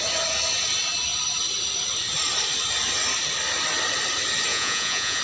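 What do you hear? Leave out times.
A steady hiss, with faint high tones held through it.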